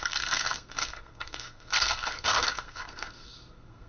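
Foil trading-card pack wrapper crinkling and tearing as it is opened by hand, in several crackling bursts, the loudest about two seconds in, then fading near the end.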